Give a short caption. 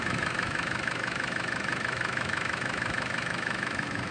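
Land Rover Defender 110 engine idling steadily.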